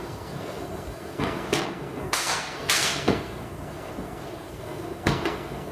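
Firecrackers and fireworks going off: a scattered run of about eight sharp bangs, with a longer hissing, crackling burst near the middle.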